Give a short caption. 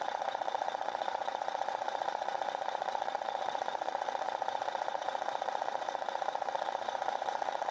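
Detroit Diesel Series 60 engine of an MCI D4500 coach running steadily, heard from inside the bus, with processing that strips out passengers' talk.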